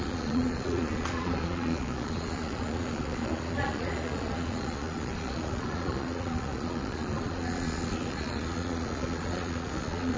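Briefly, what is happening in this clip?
Electric pet grooming clippers with a 10 blade running steadily as they are drawn through a Scottish Terrier's head coat.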